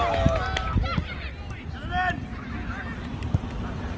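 Several people shouting and calling out during youth soccer play, their voices rising and falling in pitch, most of it in the first two and a half seconds. Underneath is a steady low rumble.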